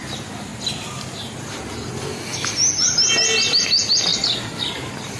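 A bird singing a quick run of short, high chirps for about two seconds in the middle, over a faint outdoor background hiss.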